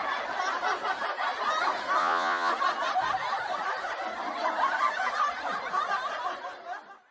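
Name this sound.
laughter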